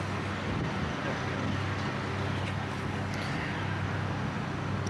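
Lawnmower engine running steadily at a distance, a continuous low hum.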